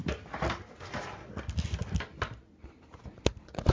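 Close handling noise: irregular rustles and scrapes with a few sharp clicks, the two loudest near the end, as a handheld camera is gripped and moved.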